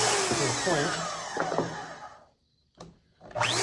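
Portable band saw motor winding down after being switched off, its whine falling in pitch to silence, then a click and the motor starting again, whining up quickly to full speed and running steadily.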